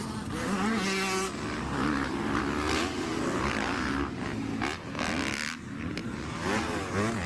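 Several motocross dirt bikes racing, their engines revving up and down again and again as they run the track and take the jumps.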